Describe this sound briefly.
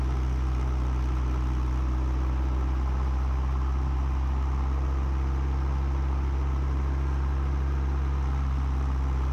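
Helicopter running on the ground close up, engine and main rotor turning at a steady speed: a loud, unchanging low drone.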